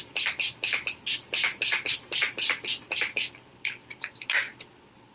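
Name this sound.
spray bottle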